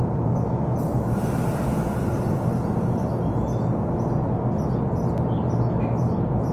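NJ Transit Multilevel passenger train: a steady low hum and rumble, with faint high chirps repeating through the second half.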